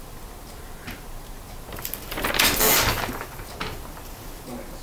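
A large sheet of paper rustling and crackling as it is handled and moved, loudest from about two to three seconds in, with lighter crackles before and after.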